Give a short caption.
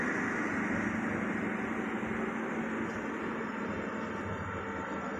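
A passenger train rolling slowly into a station, heard from an open carriage window.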